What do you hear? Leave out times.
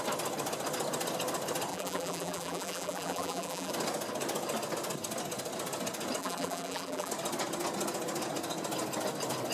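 A 1918 Holt 75 crawler tractor's large four-cylinder petrol engine running steadily, with a rapid, even mechanical clatter.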